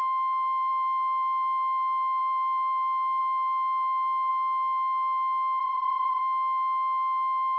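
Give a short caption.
Steady, unbroken 1 kHz reference test tone of the kind that runs under broadcast colour bars, held at a constant level with faint overtones.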